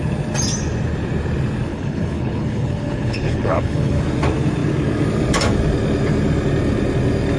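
Diesel engine of a Merlo P27.6 Plus compact telehandler running steadily while it lifts a mower conditioner. A few sharp clicks and knocks come over the engine sound.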